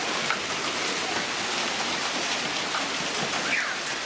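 Hailstorm: hailstones falling and pelting the pavement and roofs, a steady, dense patter with many small ticks.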